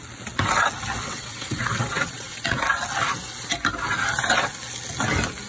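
Scrambled eggs with chopped leek sizzling in a metal frying pan while a metal spoon stirs them. The spoon clinks and scrapes against the pan several times.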